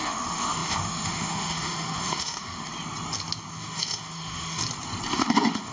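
Male lion calling: a low, drawn-out call from about a second in, then a short loud grunt falling in pitch near the end.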